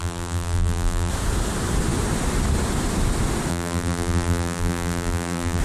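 Wind buffeting the microphone with an uneven low rumble, over a steady rushing hiss of waves on the beach.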